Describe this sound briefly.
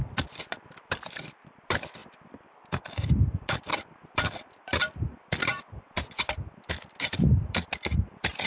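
Hand digging tool chopping and scraping into stony soil.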